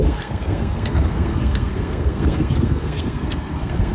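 Wind rumbling on a phone's microphone outdoors, with a few faint footsteps.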